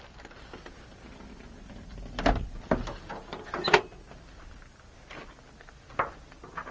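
Hinged hood side panel of a 1952 Sterling truck being lowered and shut: two clunks about a second and a half apart, with a lighter knock later.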